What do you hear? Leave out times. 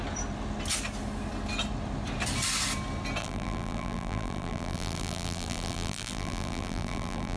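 EMD GP38-2 diesel-electric locomotive, with its 16-cylinder EMD 645 engine, idling close by as a steady drone.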